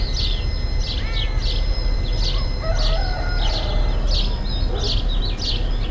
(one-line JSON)
{"title": "Santorini near Oia, 7 a.m., time to wake up", "latitude": "36.48", "longitude": "25.38", "altitude": "22", "timezone": "Europe/Berlin"}